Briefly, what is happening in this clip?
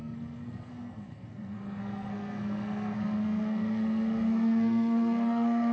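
Race car engine running hard, its pitch climbing steadily through the gears.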